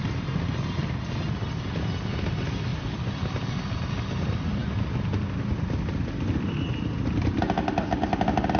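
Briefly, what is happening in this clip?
Trials motorcycle engine running at low revs.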